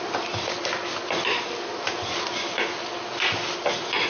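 Wooden rolling pin rolling out a disc of wheat-flour dough on a stone countertop, giving a handful of light, sharp knocks and clicks at irregular intervals as the pin meets the stone.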